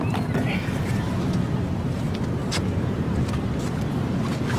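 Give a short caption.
Wind rumbling on the microphone, with a few short knocks and rustles of sail canvas and rope as reef points are untied from a mainsail.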